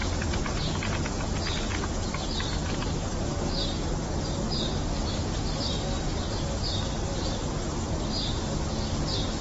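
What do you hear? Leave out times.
Mixed office-and-park ambience: small birds chirping over and over in short high notes.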